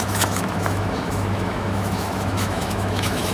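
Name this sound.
paper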